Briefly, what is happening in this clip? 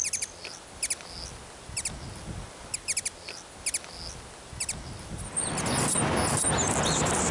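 Male hummingbirds' shuttle display sounds.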